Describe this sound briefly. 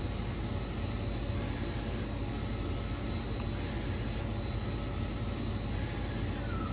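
Roland UV flatbed printer running while it prints onto metal pin blanks: a steady mechanical hum with several constant tones from its fans and carriage drive.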